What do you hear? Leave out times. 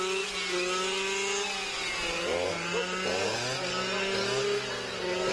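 Petrol brush cutter running while clearing weeds, its engine note steady but wavering up and down in pitch as the load changes.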